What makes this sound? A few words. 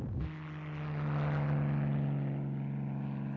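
engine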